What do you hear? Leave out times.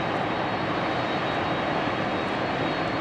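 Jet airliner engines running steadily: a dense, even rush of engine noise with a thin, steady high whine over it.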